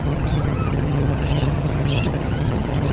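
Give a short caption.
Steady low rumble of wind on the microphone and surf.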